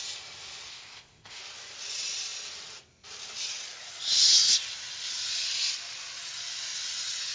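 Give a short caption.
Hand sprayer on a garden hose hissing as it jets cold water onto photoresist film on a washout board, washing out the stencil.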